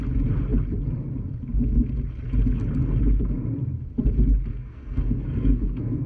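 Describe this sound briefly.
Water rushing along the hull of a sculling shell under way, with an uneven wind rumble on the bow-mounted camera's microphone.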